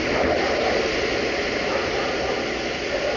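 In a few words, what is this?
diesel locomotive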